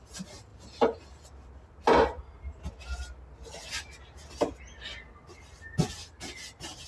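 A small paintbrush scraping and dabbing paint onto the bare steel floor of a stripped cab, with scattered light knocks of brush and paint tin and one louder knock about two seconds in.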